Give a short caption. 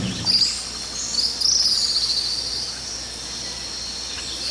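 Birds calling in the trees: whistled notes, chirps and sweeping calls, several at a time.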